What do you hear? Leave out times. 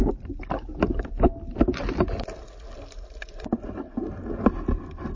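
Muffled underwater sound of a spearfisher moving through the water at night: a low water rumble and gurgling with many sharp clicks and knocks.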